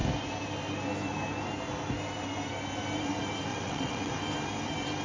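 Candy Grand'O Vita front-loading washing machine drum turning on a half-load spin. The motor gives a steady whine that wavers slightly in pitch over a low hum, with low thudding at the very start and again near the end.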